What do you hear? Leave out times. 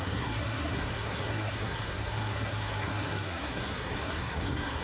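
Steady road and tyre noise of a car driving through a road tunnel, heard from inside the cabin.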